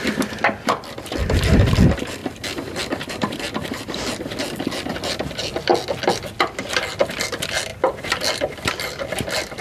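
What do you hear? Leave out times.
Ratchet wrench clicking in quick, uneven runs as the top mounting bolts of a semi truck's suspension air bag are tightened.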